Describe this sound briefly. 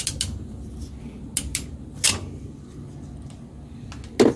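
Crimping pliers clicking as they squeeze blue insulated butt connectors onto the radiator fan wiring: a run of sharp, separate clicks.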